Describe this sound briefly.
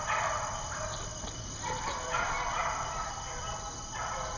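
A pack of beagles baying out of sight, many voices overlapping in a continuous run, the cry of hounds on a rabbit's trail.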